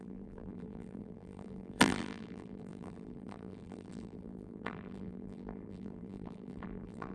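A sharp knock about one and a half seconds in, a softer knock a few seconds later and scattered light clicks as an enclosure door panel and its hardware are fitted loosely onto a side-by-side's door, over a steady low hum.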